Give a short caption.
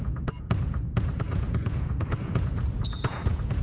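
Basketball dribbling on a hard court in a quick, beat-like rhythm, with short high sneaker squeaks now and then.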